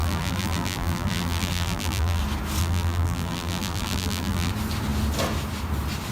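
Hands rubbing and pressing four-way stretch carpet onto a glue-sprayed van side panel: a steady scuffing of fabric with many faint scratchy strokes, over a low steady hum.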